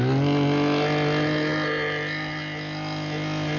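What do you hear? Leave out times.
Maruyama BK201 brush cutter's small engine running at high revs.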